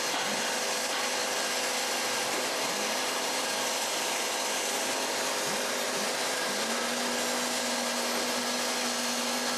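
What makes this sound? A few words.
wind and rain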